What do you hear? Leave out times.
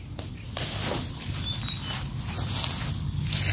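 Small birds chirping in short high notes again and again, over irregular rustling and scraping of hands digging in soil and leaf litter.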